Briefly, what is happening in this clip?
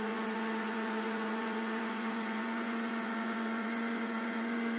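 Nova electric jug blender motor running at a steady pitch, blending soft boiled pointed gourd into a paste.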